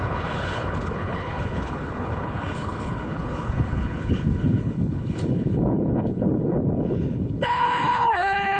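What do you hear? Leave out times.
Steady wind rush and rolling noise while riding a bicycle along a paved path.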